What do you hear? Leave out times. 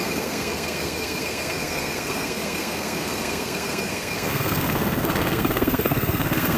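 UH-60 Black Hawk helicopter running, a steady turbine whine over rotor noise.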